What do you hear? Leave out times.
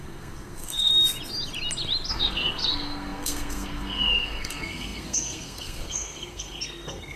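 Small birds chirping throughout, with short clicks and crunches from a chef's knife cutting through a cauliflower head on a wooden board.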